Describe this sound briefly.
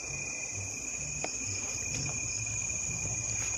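Night insect chorus of crickets: a steady high-pitched trilling at two pitches, over a faint low rumble from passing traffic, with a few faint ticks.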